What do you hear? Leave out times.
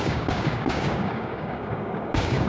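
Aerial firework shells bursting.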